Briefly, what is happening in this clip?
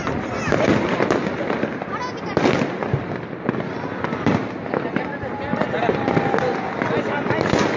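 Fireworks and firecrackers going off all around, many sharp bangs and cracks at irregular intervals.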